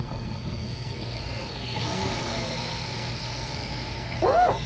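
A small quadcopter drone flies close overhead, its propellers giving a steady high whine that dips in pitch and grows louder about two seconds in. Near the end a dog gives a short, high yelp that rises and falls.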